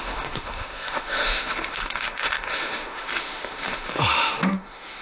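Crinkling and clicking of a plastic water bottle being handled, with a short breath and then one sharp click about three-quarters of the way through.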